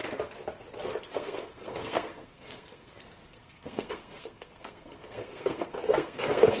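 Rummaging through a cardboard shipping box, rustling and scraping the packaging inside, with a quieter spell about two and a half seconds in and the busiest, loudest handling near the end.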